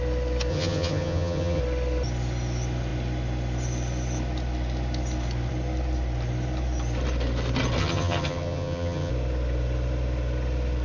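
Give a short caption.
John Deere 1025R compact tractor's three-cylinder diesel running steadily under backhoe work.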